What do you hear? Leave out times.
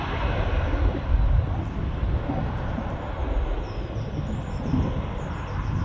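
Ryanair Boeing 737 jet engines at take-off power as the airliner rolls and lifts off.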